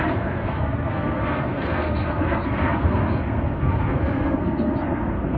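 Jet engines of the Blue Angels' four-jet formation passing overhead, a steady, loud rushing drone.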